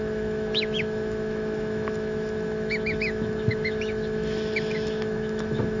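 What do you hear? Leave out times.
Ducklings peeping: short, high, rising-and-falling peeps in small clusters of two or three, over a steady electrical hum.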